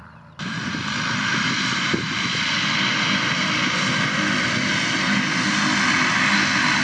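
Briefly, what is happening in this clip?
Twin turboprop engines of an Air New Zealand Dash 8-300 running on the runway.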